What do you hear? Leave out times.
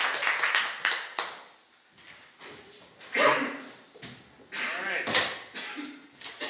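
Audience applauding in a hall.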